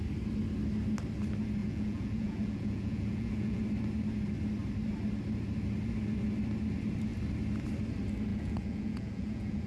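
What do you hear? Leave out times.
Boeing 777-300ER's GE90 jet engines heard from inside the cabin: a steady whine over a low rumble at low power.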